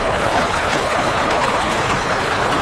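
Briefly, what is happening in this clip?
Indistinct chatter of many people talking at once, heard as a steady, fairly loud background with no single clear voice.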